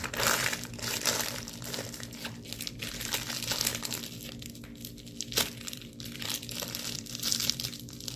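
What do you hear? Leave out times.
Plastic packaging crinkling and rustling in irregular bursts, with sharp crackles, as a supplement package is handled and opened.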